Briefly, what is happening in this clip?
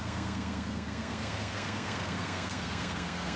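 Vintage cars driving past in a steady stream, their engines running over wet-road traffic noise, with horns tooting.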